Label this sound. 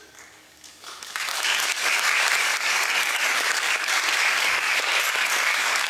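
applause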